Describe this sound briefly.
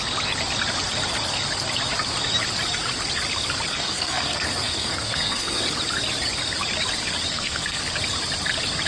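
Steady sound of running, trickling water like a small stream, an even crackling hiss that holds without a break; no coot calls stand out.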